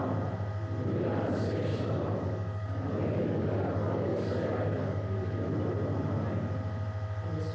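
Congregation reading a prayer aloud together, many voices overlapping in a dense murmur, over a steady low hum.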